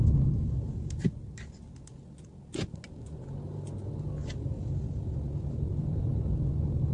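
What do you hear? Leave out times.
Car driving on a wet road, heard from inside the car: a steady low rumble of tyres and engine.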